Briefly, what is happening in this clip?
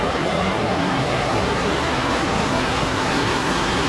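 Waterfall cascading down sloping rock ledges: a steady rush of white water.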